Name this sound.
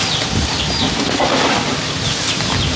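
birds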